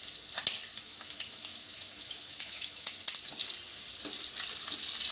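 Sliced green chillies and garlic sizzling in hot oil in a kadai: a steady hiss with scattered crackles and pops, stirred with a steel spoon.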